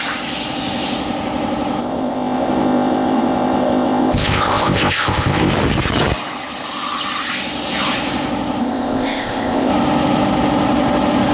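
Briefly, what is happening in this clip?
CNC plasma cutter cutting steel sheet.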